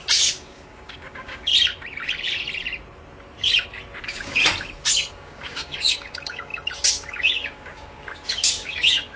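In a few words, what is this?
birds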